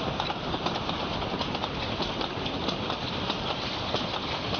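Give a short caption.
A train of wooden goods wagons rolls past close by with a dense wheel clatter on the rails. After a cut, a Victorian Railways J class steam locomotive works a load train past, its wagons clattering along behind it.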